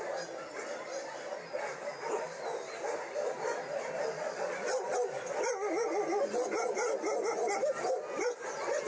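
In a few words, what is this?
dog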